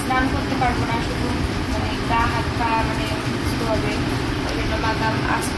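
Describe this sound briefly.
A woman talking softly in short phrases over a steady low background rumble.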